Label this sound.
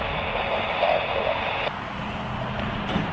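aircraft radio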